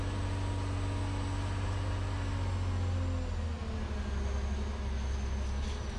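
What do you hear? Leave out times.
Heavy diesel truck engine under way, heard from the cab.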